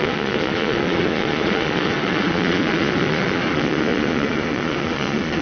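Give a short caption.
SU42 diesel locomotive running light, without its train, approaching and passing close by with its engine running steadily.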